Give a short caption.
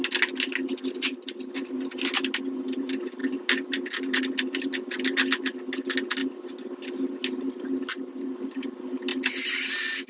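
Hard plastic clicks, taps and clatter of 3D-printed gears, shafts and hubs being handled and slid into place in a model tank's gearbox, with two brief scraping sounds.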